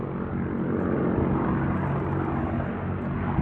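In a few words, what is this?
propeller aircraft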